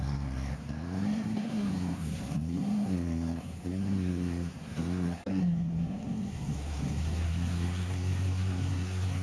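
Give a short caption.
Off-road 4x4 engines revving hard while driving through a mud pit, the engine pitch rising and falling again and again as the throttle is worked, over a steady hiss of spray and noise.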